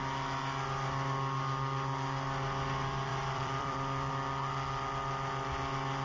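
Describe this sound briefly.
Tandem paramotor trike's engine and propeller running at high power through takeoff and climb, a steady loud drone.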